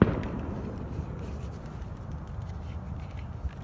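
A single firework bang about a quarter-second in, with an echo trailing off over most of a second, over a steady low rumble.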